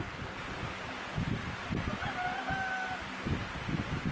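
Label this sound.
rooster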